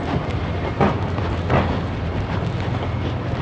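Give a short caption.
City street traffic noise.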